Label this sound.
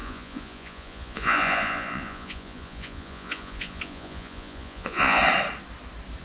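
breathing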